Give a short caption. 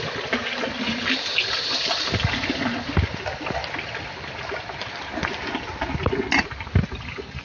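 Chicken pieces sizzling in an aluminium pressure-cooker pot as they are stirred. The sizzling comes in spells and is overlaid with rapid clicking and scraping from the stirring utensil against the pot.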